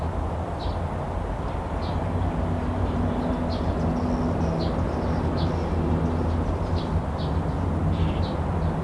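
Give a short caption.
Outdoor ambience.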